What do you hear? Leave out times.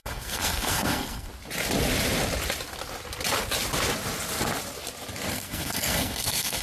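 Dry sticks and brush being broken and gathered: irregular sharp snaps and knocks, with rustling between them.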